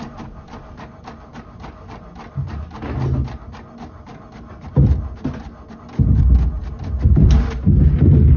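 Inkjet printer printing a sheet: a steady run of quick mechanical clicks, several a second, from the print-head carriage and paper feed, with louder whirring strokes in the last few seconds as the printed sheet feeds out. The printer falls quiet just before the end.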